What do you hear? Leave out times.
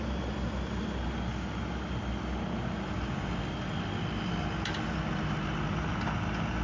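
Heavy diesel engines running steadily: a JCB backhoe loader working soil, with loaded tipper trucks moving off.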